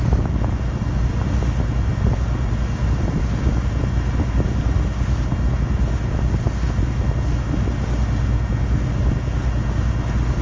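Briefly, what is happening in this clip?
Meon Kaiun passenger ferry's diesel engine running steadily underway: a constant low drone heard aboard, with the rush of water and wind over it.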